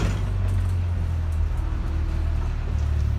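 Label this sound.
bus engine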